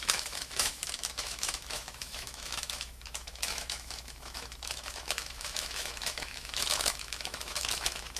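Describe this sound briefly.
Paper bag being crinkled and crumpled: a dense, continuous crackle full of sharp snaps.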